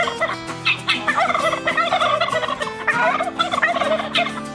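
Domestic turkey toms in strut display gobbling in about three rapid, rattling bouts.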